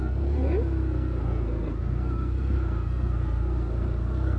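Motorcycle engine running steadily at low speed, heard from the rider's seat, with a brief rise in pitch about half a second in.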